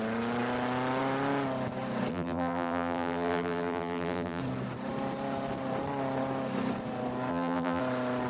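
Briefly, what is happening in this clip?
Dune buggy engine running hard over sand dunes.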